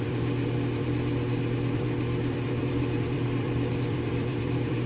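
A steady low hum with a few faint steady tones above it, unchanging throughout, like a motor or fan running.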